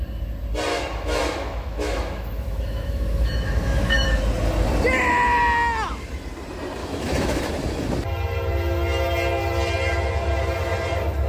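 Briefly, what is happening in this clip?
Norfolk Southern diesel freight locomotives passing close by with a heavy engine rumble and wheels clattering on the rails. Their multi-note air horns sound in several long blasts.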